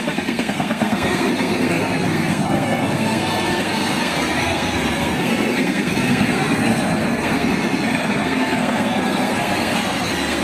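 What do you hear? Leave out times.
Passenger coaches of an express train rushing past at high speed: a loud, steady rush of wheels on rails and air.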